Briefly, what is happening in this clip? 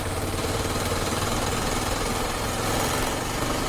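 A vehicle's engine running steadily on the move, a low even hum under a steady rushing hiss of road and wind noise.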